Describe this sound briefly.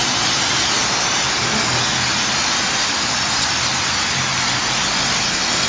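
Aerosol brake cleaner sprayed over a drum brake assembly to wash off spilled brake fluid.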